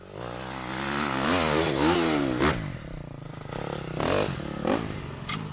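Dirt bike engine revving up and down as the bike rides over rough forest ground, its pitch rising and falling several times and loudest about two seconds in, with a few sharp clacks later on.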